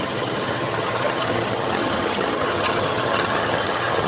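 Black & Decker cordless electric string trimmer running steadily at full speed: an even motor hum with the whir and hiss of the spinning nylon line over grass.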